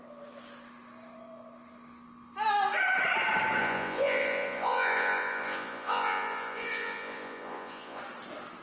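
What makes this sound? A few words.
woman's voice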